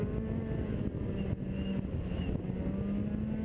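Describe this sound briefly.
Ski-Doo XP snowmobile's 600 SDI two-stroke twin engine running under way.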